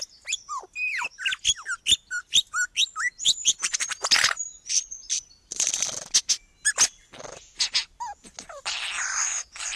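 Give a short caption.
Lyrebird singing right at the microphone: a loud, varied run of quick whistled notes and sharp clicks in rapid phrases.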